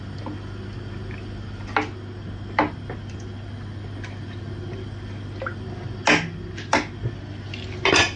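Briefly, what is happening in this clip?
Metal cooking pot being handled: scattered light taps and clinks at irregular intervals.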